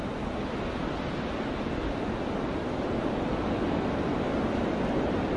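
Steady wind rushing, an even noise without gusts or strokes that slowly swells louder.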